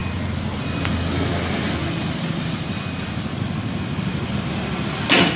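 Steady low background hum, then about five seconds in a barebow recurve bow with Nika limbs is shot: one sharp snap of the string, and a second, weaker knock a fraction of a second later.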